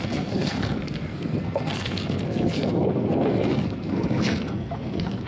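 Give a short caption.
Sea water splashing and slapping against the hull of an inflatable dinghy, with wind on the microphone.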